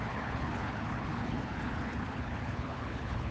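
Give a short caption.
A car engine idling steadily, a low even hum with no revving.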